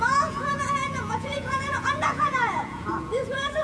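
Speech only: a boy speaking, with his pitch rising and falling.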